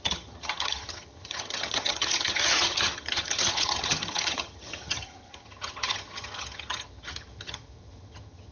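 Plastic packaging of flour tortilla wraps crinkling as it is handled and opened, loudest about two and a half to three and a half seconds in, then a few scattered crackles.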